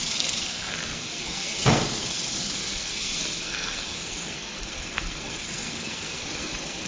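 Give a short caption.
Mountain bike rolling along a paved path: tyre hiss and low wind rumble on the camera microphone.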